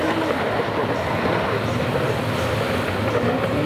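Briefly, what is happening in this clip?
Racing jet skis (personal watercraft) running at speed over open water, their engines a steady drone whose pitch wavers up and down, over a hiss of water and wind.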